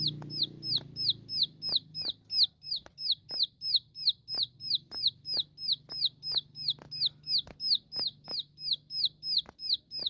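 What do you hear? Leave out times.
Plain prinia (ciblek sawah) giving its rapid 'shooting' call, a challenge call to rivals.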